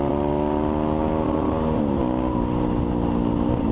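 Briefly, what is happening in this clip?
A pit bike's small single-cylinder four-stroke engine is being ridden hard and heard up close. Its pitch climbs and drops again and again as it is run up through the gears and the throttle is rolled off and reopened.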